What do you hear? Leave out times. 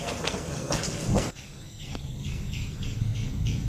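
Footsteps in sandals on a concrete path, with birds chirping.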